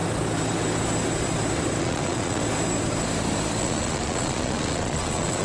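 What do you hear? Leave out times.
TAI/AgustaWestland T129 attack helicopter running on the ground with its rotors turning: a loud, steady high-pitched turbine whine.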